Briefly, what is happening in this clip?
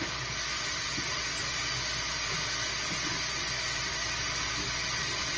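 Steady, even hiss of background noise with a few faint light ticks.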